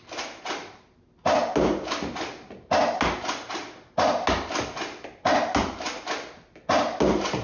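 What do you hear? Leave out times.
A Nerf Rival Takedown pump-action foam-ball blaster is pumped and fired again and again.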